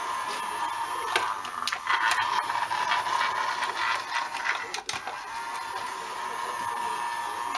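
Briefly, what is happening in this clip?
Small model train running over dual-gauge track and pointwork: a steady mechanical whir from the locomotive's drive, broken by sharp clicks as the wheels cross rail gaps and frogs.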